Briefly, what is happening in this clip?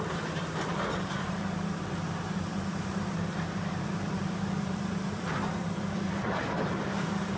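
Komatsu PC400 hydraulic excavator's diesel engine running steadily under load, with scattered crashes and crunches of brick and debris as its demolition grapple tears at the building.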